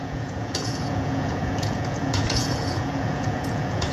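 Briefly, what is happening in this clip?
Metal ladle stirring sauce in a small stainless steel saucepan, with a few light clinks of the ladle against the pan over a steady background hiss.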